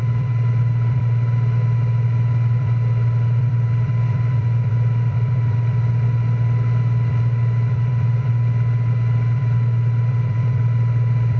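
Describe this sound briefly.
Single-engine light aircraft's piston engine and propeller droning steadily in cruise flight, heard inside the cockpit as a loud, unchanging low hum with a thin steady high whine above it.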